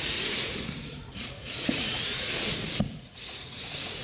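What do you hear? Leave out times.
Two Air Hogs Hyper Tracks remote-control vehicles driving on a hard floor: their small electric motors and tracks whirring in stretches that come and go, with a few sharp knocks.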